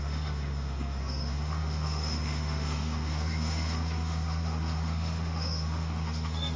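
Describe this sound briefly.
Heavy diesel engine of earthmoving machinery running steadily under load, its pitch slowly rising and falling.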